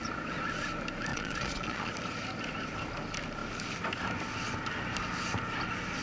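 Steady hum and wash of a boat at sea: a constant whine over an even rushing noise, with scattered faint clicks.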